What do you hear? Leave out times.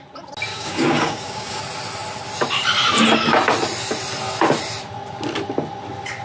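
Workshop handling sounds as railway-sleeper timber pieces are fitted together: a few sharp wooden knocks and clatters over a steady background hum.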